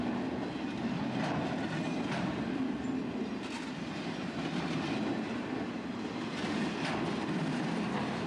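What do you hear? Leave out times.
Trailer-on-flatcar freight train rolling past close by: a steady rumble of steel wheels on rail.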